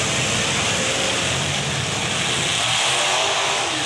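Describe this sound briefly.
Several demolition derby cars' engines running and revving together in a loud, continuous din, the engine pitch rising and falling repeatedly.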